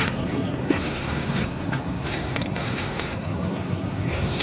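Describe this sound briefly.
Aerosol spray-paint can hissing in several short bursts, one after another, as paint is sprayed onto sheet-metal brackets.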